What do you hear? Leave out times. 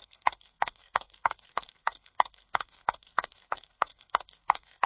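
Running footsteps in high heels.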